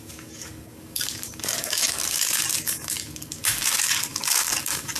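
Foil wrapper of a Topps Chrome Black baseball card pack crinkling and tearing as it is ripped open by hand, a run of crackling rustles starting about half a second in.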